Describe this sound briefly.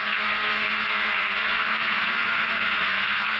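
DJI F550 hexacopter's six electric motors and propellers giving a steady, loud buzzing whine in flight, its pitch wavering slightly as the throttle changes.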